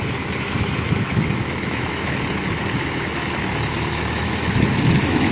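Diesel tractor engines running at idle, with the engine sound growing louder about four and a half seconds in as the tow rope between the two tractors is pulled taut.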